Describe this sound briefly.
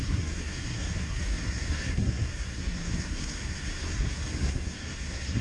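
Motorcycle riding along a gravel track, heard mostly as a steady, low rumble of wind buffeting on the microphone, with engine and tyre noise underneath.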